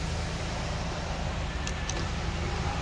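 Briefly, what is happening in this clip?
2008 Honda CR-V's four-cylinder engine idling with a steady low hum, with a few faint clicks over it.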